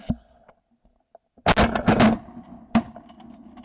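Shotguns firing: a thump near the start, then a quick volley of several shots about halfway through, and one more shot about a second later.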